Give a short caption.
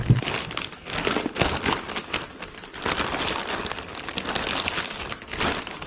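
Clear plastic shipping bag crinkling as it is pulled off a new disc brake spindle and rotor assembly.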